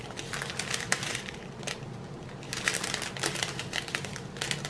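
Small plastic zip-lock bags of round diamond-painting drills being handled and shuffled in the hands: the plastic crinkles, with many small irregular clicks.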